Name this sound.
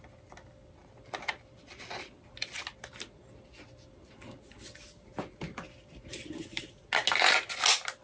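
CO2 launcher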